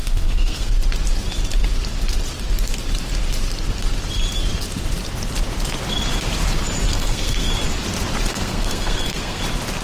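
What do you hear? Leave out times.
Rainforest ambience.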